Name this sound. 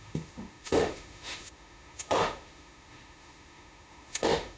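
hammer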